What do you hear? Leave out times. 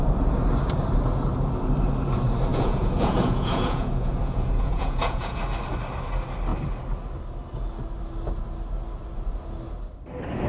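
Steady rumble of engine and road noise inside vehicles on the move, recorded by dashcams.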